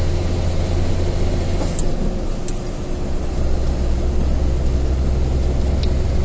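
Truck engine and road noise droning steadily inside the cab while driving. The low engine note drops in pitch about two and a half seconds in.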